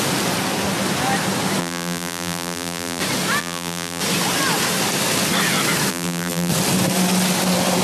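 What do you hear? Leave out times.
Wind rushing over a phone microphone while cycling, with people's voices in the background.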